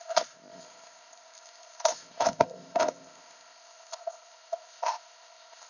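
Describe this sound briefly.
Small metal fly-reel parts and hand tools clicking and tapping against each other and the table during hand assembly.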